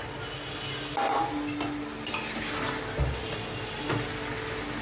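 Metal spoon knocking and scraping against a nonstick frying pan as boiled noodles are tossed into stir-fried vegetables and sauce, several sharp knocks with the loudest pair about a second in, over a low sizzle from the hot pan.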